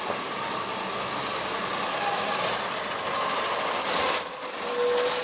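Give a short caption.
Peterbilt 520 garbage truck with a Heil STARR side-loader body, its engine running as it drives and pulls up to the curb, with a hiss of air brakes.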